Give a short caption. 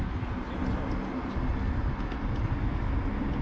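Steady wind rush and rumble on the microphone of a camera riding along on an e-bike over asphalt, mixed with tyre noise.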